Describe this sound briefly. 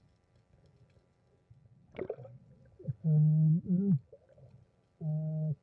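Muffled human hums underwater, likely a diver calling out into a snorkel.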